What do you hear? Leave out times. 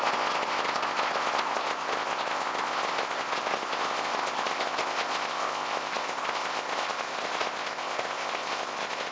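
Steady heavy rain falling on wet pavement: an even hiss with many fine drop ticks.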